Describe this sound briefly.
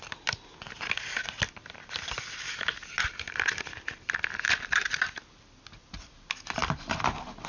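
Handling of a cardboard stylus box and its contents: a paper manual rustling and sliding, with scrapes and a few light knocks as the pen and cable are laid in and the box is moved.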